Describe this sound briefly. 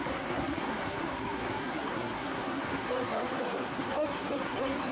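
Steady rushing of flowing river water, with no breaks or distinct events.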